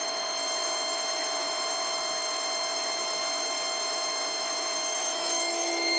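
Longevity Resources EXT120 ozone generator running, making ozone from tank oxygen. It gives a steady hum of several held tones over a hiss. About five and a half seconds in, a lower tone joins and the sound grows slightly louder.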